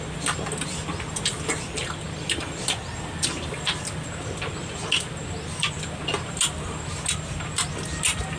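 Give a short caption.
Mouth sounds of eating santol by hand.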